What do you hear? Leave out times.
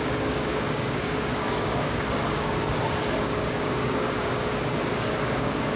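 Steady mechanical hum with a constant tone over an even hiss.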